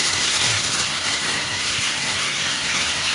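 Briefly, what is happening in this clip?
Model trains running on their track: a steady, rain-like hiss and rattle of many small wheels on rail, with a faint low motor hum under it.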